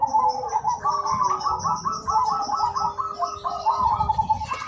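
Zebra dove (perkutut) cooing: a rhythmic run of short staccato coos, about five notes a second, with a fainter series of high chirps above it and a brief click near the end.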